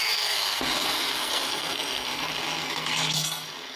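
Angle grinder cleaning rust off small steel plates, a steady high hissing whine. Its pitch falls slowly as the grinder winds down, and there is a knock near the end as it is set down on the steel table.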